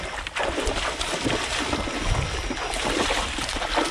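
Water splashing and sloshing as a person wades through shallow river water, legs pushing through it, with irregular splashes from the tips of electrofishing poles swept through the water.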